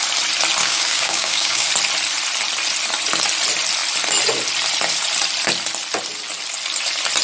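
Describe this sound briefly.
Pork belly pieces sizzling steadily in hot oil in a wok, with occasional clicks and scrapes of a spatula turning them.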